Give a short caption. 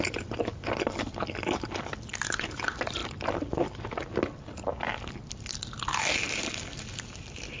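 Close-miked crunchy bites and chewing of crumb-coated fried rolls dipped in a creamy white sauce. The crackling crunches come in quick runs throughout, with wetter chewing between them.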